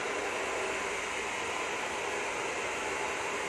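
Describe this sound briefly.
Handheld hair dryer blowing steadily as the bob is styled, an even hiss with a faint hum.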